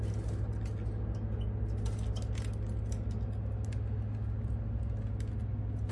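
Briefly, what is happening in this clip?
Scattered small, irregular clicks and ticks over a steady low hum.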